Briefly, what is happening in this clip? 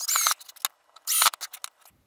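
Cordless drill-driver running in several short bursts, driving screws into plywood, with the motor's pitch bending as each screw seats. Light clicks and knocks between the bursts.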